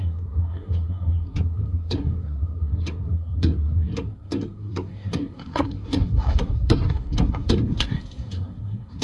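Irregular clicking, about two clicks a second, over a low steady hum from a 1967 Dodge Charger. It sounds like a solenoid or relay clicking, which the owners take to be the one that runs the lights, though they are not sure what it is.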